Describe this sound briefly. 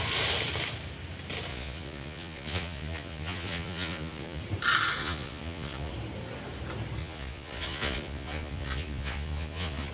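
Scraping, knocking and rustling as pigeon feeders are handled at a wire cage.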